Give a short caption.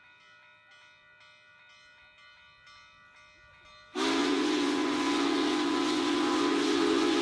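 Union Pacific No. 844 4-8-4 steam locomotive's chime whistle sounding for a grade crossing.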